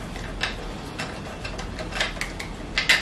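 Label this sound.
Allen wrench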